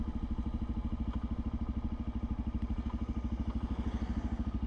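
Kawasaki KLX400's single-cylinder four-stroke engine running as the bike is ridden on the road, an even, rapid pulsing beat.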